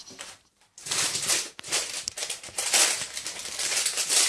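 Plastic wrapping crinkling and rustling in the hands as a small toy piece is unwrapped. It starts about half a second in and goes on unevenly.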